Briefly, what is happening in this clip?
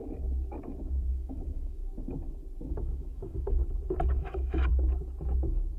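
Wooden marsh boardwalk heard through contact microphones clipped to it.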